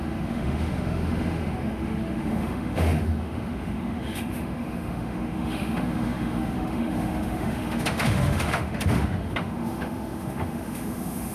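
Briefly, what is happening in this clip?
JCB 3DX backhoe loader's diesel engine running steadily under load as the backhoe digs and swings.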